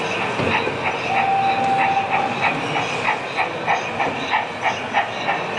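Model train running on track, its wheels clicking over the rail joints at an even pace of about three clicks a second. A brief steady tone sounds about a second in.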